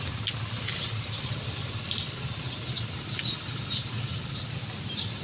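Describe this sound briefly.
Steady high-pitched insect chorus with a low rumble underneath, over scattered light clicks and scuffs from the fertilizer being handled and dropped by the plants.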